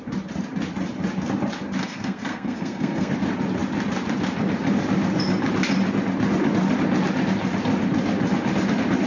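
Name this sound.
cat wheel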